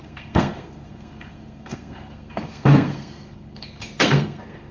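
Knocks and clunks from handling tools: the sander is set down on the table and a quick-release bar clamp is worked. There are four sharp knocks, the loudest about three seconds in.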